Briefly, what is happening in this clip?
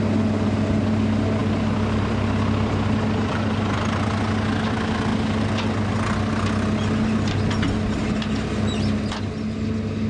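Deutz-Fahr Gigant 400 self-propelled forage harvester running under load while chopping maize.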